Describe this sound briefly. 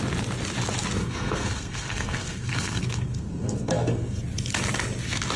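Molded gym chalk being crushed and crumbled by hand in a tray of loose chalk powder: dense, irregular crunching and crackling.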